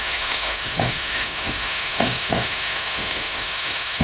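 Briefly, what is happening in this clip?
Chopped peppers, onion and spices sizzling in oil in a non-stick frying pan.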